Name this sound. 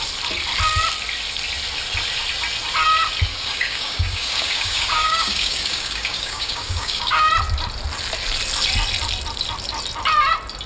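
poultry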